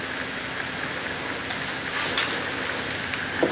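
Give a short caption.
Midwest Motion Products 12 V DC gearmotor running very faintly: a steady high hiss over a low hum, which may be grease spreading on the gears.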